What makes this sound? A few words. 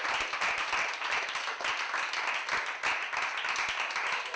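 applause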